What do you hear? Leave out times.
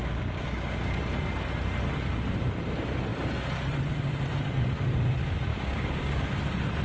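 Small motorcycle engine running steadily as the bike rides along a road.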